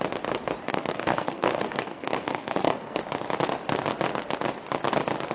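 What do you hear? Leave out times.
Fireworks display going off in a dense barrage.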